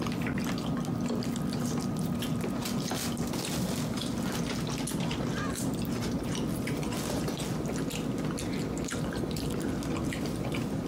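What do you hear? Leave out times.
Eating sounds of cooked crab and shellfish: chewing.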